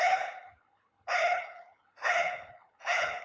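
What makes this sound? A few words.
dog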